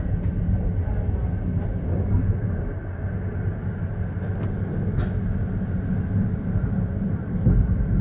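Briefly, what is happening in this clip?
Electric train running along the track, heard from the front of the train.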